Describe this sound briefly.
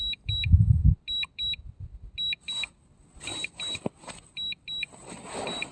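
DJI Mini 2 remote controller sounding its return-to-home alert.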